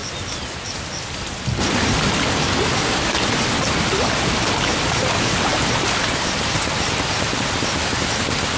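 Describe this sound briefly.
Thunderstorm: insects chirp in a quick regular rhythm over a low rumble.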